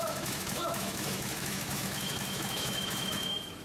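Gloved punches landing on heavy punching bags in a busy boxing gym, a quick irregular run of thuds over a steady low hum of the room.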